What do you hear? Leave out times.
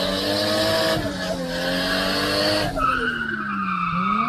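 Drift car's engine heard from inside the cabin, revving hard.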